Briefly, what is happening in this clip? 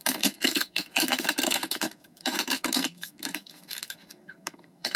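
Plastic makeup compacts clicking and clacking against a clear acrylic organizer as they are set into its slots, in quick clusters of sharp taps with short pauses between.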